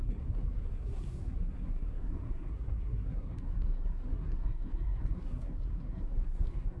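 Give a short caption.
Car cabin noise while driving: a steady low rumble of engine and tyres on the road.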